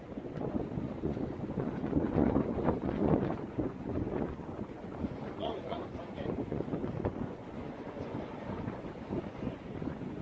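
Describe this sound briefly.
Wind buffeting the microphone in an uneven low rumble, with indistinct voices of people around.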